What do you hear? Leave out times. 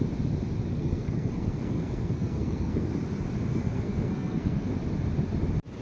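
Surf breaking and washing up a sandy beach, a steady rushing with wind buffeting the microphone.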